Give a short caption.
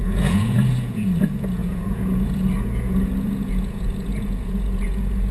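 A car engine running low in slow city driving, with heavy rumble from a hood-mounted camera.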